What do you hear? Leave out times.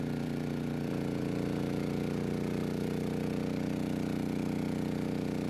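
MAXPEEDINGRODS MXR5500 inverter generator's engine running and stepping up in speed and loudness as space heaters are switched on one by one, adding electrical load.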